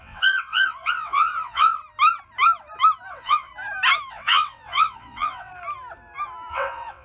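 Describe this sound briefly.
A litter of young puppies whining and yelping.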